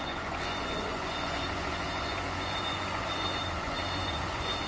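Truck reversing alarm beeping at an even pace, roughly one high beep every 0.7 s, over the steady low running of the Hino flatbed truck's diesel engine as it reverses.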